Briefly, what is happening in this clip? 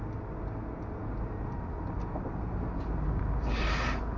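Car interior road noise, recorded by a dashcam on a highway: a steady low rumble of tyres and engine.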